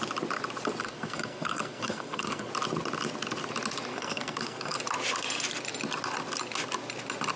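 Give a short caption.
Small screwdriver prying and scraping at the plastic landing-gear leg where it joins the motor housing of a DJI Mavic 2 drone arm: irregular light clicks and scrapes.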